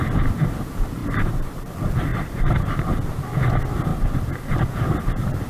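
Wind and movement rumble on a body-worn camera microphone, with irregular low thumps roughly once a second.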